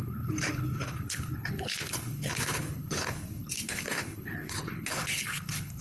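Close-up crunching of a fried krupuk cracker being bitten and chewed, as sharp crackling clicks. Near the middle, a metal fork clinks and scrapes on a ceramic plate while noodles are forked up. A steady low hum runs underneath.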